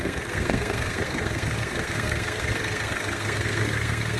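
A vehicle engine idling steadily, a low hum that grows a little stronger near the end.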